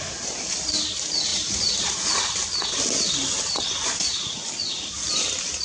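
A bird repeating a short, high, falling note about twice a second over a steady high-pitched hiss of outdoor background noise, with a few sharp clicks in the middle.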